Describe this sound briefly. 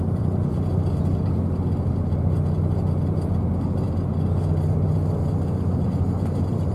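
Inside a British Rail Class 221 Supervoyager diesel-electric train running at speed: a steady low drone from its underfloor diesel engines and running gear.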